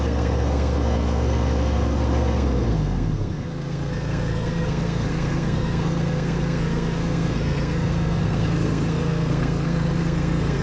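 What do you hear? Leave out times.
Compact tractor engine running steadily while the front-mounted snowblower is worked up and down on the hydraulics.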